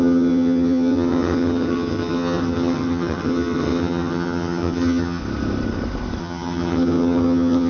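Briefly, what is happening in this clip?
Dirt bike engine running under way, heard close from on board.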